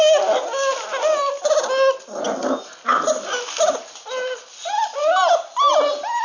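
Several 43-day-old basset hound puppies whining and crying together, many short rising-and-falling cries overlapping without a break.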